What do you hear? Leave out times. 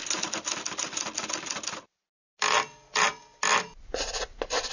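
Typewriter keys clattering in quick succession.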